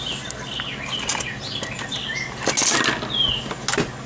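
A folded square sheet of origami paper being handled and pressed by hand: scattered rustles, crinkles and small squeaks, loudest about three seconds in, with a sharp crackle near the end.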